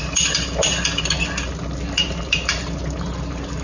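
Spoon clinking and scraping against a small ceramic ramekin as cornstarch slurry is poured into a pan: a run of sharp clinks over the first two to three seconds, then it goes quiet.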